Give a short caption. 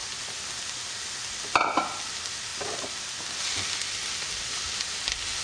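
Shredded chicken and onions sizzling in oil in a cast iron skillet while being stirred with a wooden spoon.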